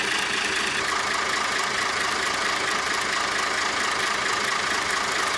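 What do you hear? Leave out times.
Diesel engine of a narrow-gauge Lyd1 locomotive running steadily.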